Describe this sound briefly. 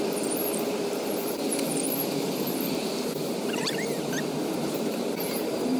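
Outdoor background ambience: birds chirping, with children playing in the distance.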